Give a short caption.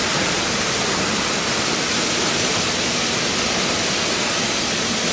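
Fiber laser cutter slicing through 20 mm carbon steel plate.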